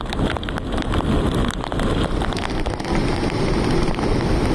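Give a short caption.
Strong monsoon wind buffeting the microphone, with rain and breaking surf.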